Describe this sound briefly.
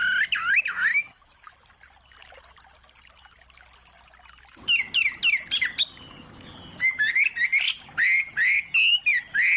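Small songbirds singing in bursts of quick whistled sweeps, chirps and fast trills.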